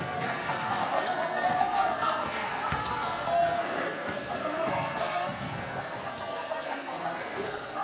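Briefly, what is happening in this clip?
Spectators' voices at an indoor basketball game, many people talking and calling out at once, over the bounce of a basketball on the hardwood court.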